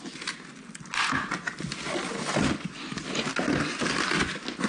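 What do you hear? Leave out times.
Plastic packing wrap and cardboard being handled: irregular bursts of crinkling and rustling.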